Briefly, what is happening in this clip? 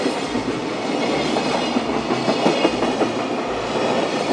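Freight train's container flatcars rolling past close by.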